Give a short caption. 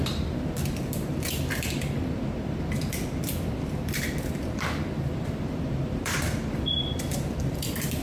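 Eggs being cracked against the rim of a plastic mixing bowl and their shells pulled apart: a scattered series of short sharp taps and cracks.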